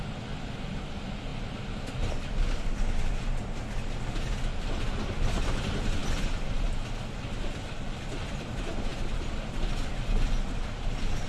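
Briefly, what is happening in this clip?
Setra S415 LE business bus under way, heard from inside the cabin: a steady diesel engine drone with road rumble.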